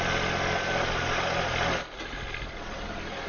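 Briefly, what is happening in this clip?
Small farm tractor's engine running steadily while pulling a four-row planter across a field.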